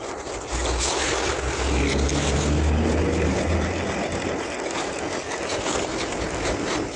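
Rustling of a jacket sleeve against the microphone, with small handling clicks; the loudest is a brief scrape about a second in.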